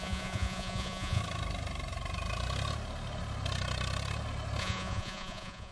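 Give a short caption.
Diesel engines of a JCB 3DX backhoe loader and a Swaraj 744XT farm tractor running at a loading site.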